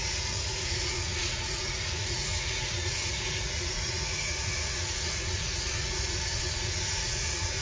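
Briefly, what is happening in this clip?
Philips OneBlade electric trimmer running with a steady buzz and hiss while shaving beard stubble off the chin and jaw.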